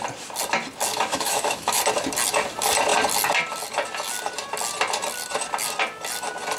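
Wrench working a loosened, rusty exhaust bolt out under a car: a rapid, irregular run of small metallic clicks and scrapes of steel on steel.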